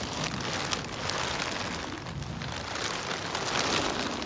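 Close rustling and crackling: many small clicks over a soft hiss that swells and fades, the sound of hands and clothing working among leaves and twigs.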